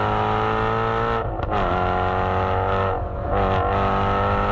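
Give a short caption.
2017 Shelby GT350's 5.2-litre flat-plane-crank V8, recorded at the exhaust, pulling hard under full throttle with the pitch climbing steadily toward high revs.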